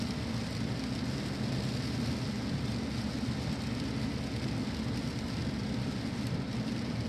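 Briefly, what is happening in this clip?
Steady inside-the-cabin noise of a car driving on a wet road in the rain: a low engine and tyre rumble under the hiss of rain and spray on the car.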